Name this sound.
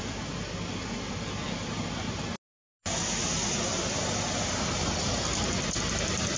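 ambient noise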